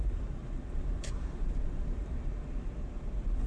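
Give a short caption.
Road noise heard from inside a moving car's cabin: a steady low rumble of engine and tyres at cruising speed.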